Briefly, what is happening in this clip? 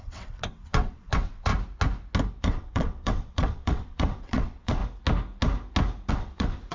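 Hammer tapping nails through sheet-metal flashing into a wooden platform.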